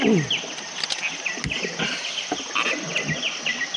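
Insects and birds chirping in many short, repeated calls over a steady high insect drone, with a short call falling in pitch right at the start. One sharp click comes about one and a half seconds in.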